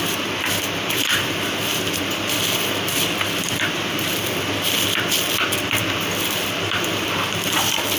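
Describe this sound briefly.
A spoon stirring a thick, powdery paste in a glass bowl, with irregular sharp clicks as it knocks against the glass, over a faint steady hiss.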